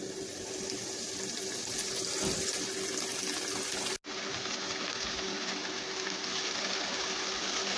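Hot olive oil sizzling and crackling as folded potato-filled corn tortilla tacos are laid into the frying pan, growing louder as more tacos go in.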